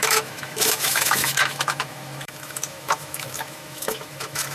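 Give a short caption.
Copper sprayer parts handled in a plastic tub: scattered knocks and clicks of the copper tube and small brass fittings against the plastic and each other.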